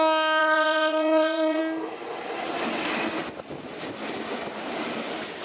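Indian Railways electric locomotive sounding its air horn in one steady single-note blast of about two seconds, then the clatter of the locomotive and its open freight wagons rolling past close by on the rails.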